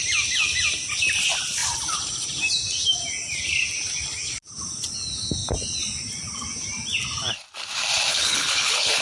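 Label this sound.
insects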